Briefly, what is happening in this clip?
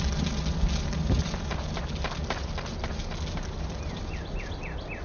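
Campfire crackling over a low rumble.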